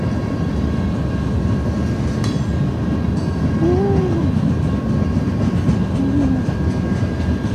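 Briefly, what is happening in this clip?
Freight train led by GE AC4400CW diesel-electric locomotives.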